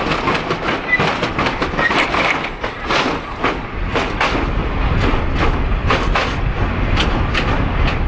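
Hythe Pier Railway's narrow-gauge electric train running along the pier, its wheels clicking over the rail joints in an irregular clickety-clack. A low rumble grows louder about halfway through.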